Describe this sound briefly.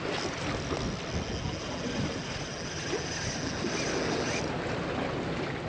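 Wind buffeting the microphone over choppy sea waves.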